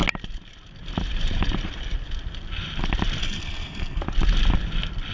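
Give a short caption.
Mountain bike ridden fast over a dirt singletrack: many quick rattles and knocks from the chain and frame over bumps, over a steady low rumble of tyres on dirt.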